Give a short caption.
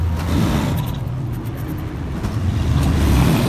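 Road traffic.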